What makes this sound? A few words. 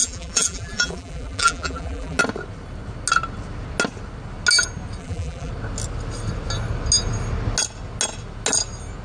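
hammer on anvil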